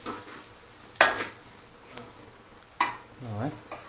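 Wooden spatula stirring and scraping shallots and chilli powder around a metal frying pan over a faint sizzle. There are two sharp loud scrapes, about a second in and about three seconds in.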